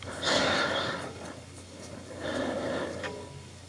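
A person breathing softly: two quiet breaths, about two seconds apart.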